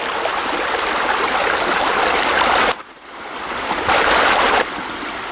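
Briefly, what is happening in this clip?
Running, splashing water as from a pool waterfall and spa spillover. It comes in sections that cut abruptly from one level to another.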